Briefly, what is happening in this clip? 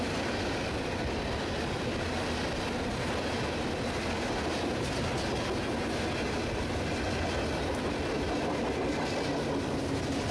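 Steel wheels of coal hopper cars on a freight train rolling over the rail close by, a steady loud rumble and rattle of a long string of cars passing.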